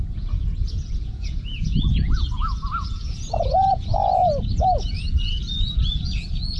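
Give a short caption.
Spotted doves cooing.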